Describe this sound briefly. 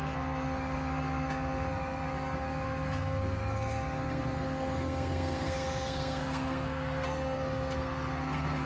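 A barge-mounted knuckle-boom crane's engine and hydraulics run steadily with a constant whine as it hoists a boat lift.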